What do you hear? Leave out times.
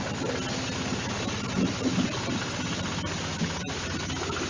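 Corn sheller for husked cobs running under load, driven by a Kubota single-cylinder diesel engine: a steady engine drone and threshing-drum rush with a constant crackle of husks and cobs going through.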